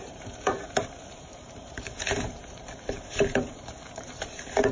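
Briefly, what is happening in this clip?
Frozen baby carrots being dropped and pushed into a pot of boiling broth: a steady bubbling with about half a dozen irregular knocks and splashes as the carrots go in.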